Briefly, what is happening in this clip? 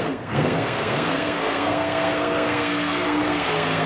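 Supercharged drag car engine revved in three quick blips.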